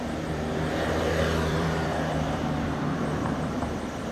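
Kawasaki Z1's air-cooled 903 cc inline-four idling steadily through a black four-into-one collector exhaust. A louder swell of rushing noise builds about half a second in and fades away over the next couple of seconds.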